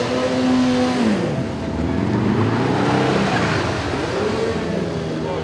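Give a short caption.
Many motorcycles riding past slowly in a procession, their engines revving so the pitch rises and falls over and over.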